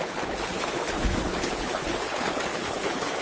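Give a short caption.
Small forest stream running over rocks and a short cascade: a steady, even rush of water.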